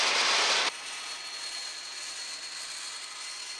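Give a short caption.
Power saw cutting through a moulded Plexiglas canopy pane, trimming off the excess.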